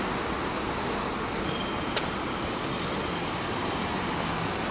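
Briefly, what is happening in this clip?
Steady road traffic on a multi-lane street.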